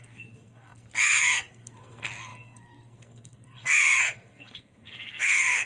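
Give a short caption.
House crows cawing.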